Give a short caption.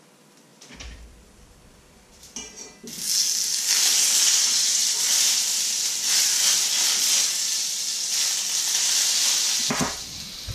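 Fat sizzling in a hot frying pan on an electric hob.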